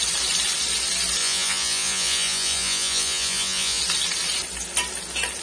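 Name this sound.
frying fish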